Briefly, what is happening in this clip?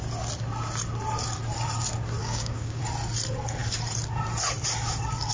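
Garden shears snipping along the edge of a ground-cover mat, with rustling as the plants are pulled loose: scattered sharp snips.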